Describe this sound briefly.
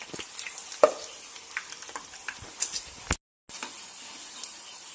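Hot oil sizzling around milk buns deep-frying in a pan, with sharp clicks and scrapes of a metal slotted spoon against the pan.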